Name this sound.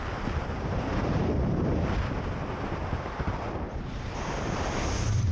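wind noise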